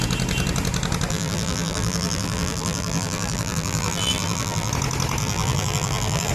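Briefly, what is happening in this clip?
Motorised wooden river boat's engine running at a steady rapid beat, growing louder as the boat comes close.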